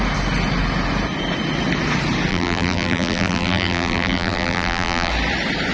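Heavy trucks loaded with concrete poles driving past, a steady low diesel engine rumble mixed with tyre noise on the road. The low rumble grows stronger near the end.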